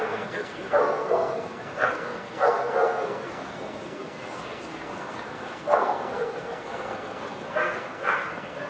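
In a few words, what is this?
dog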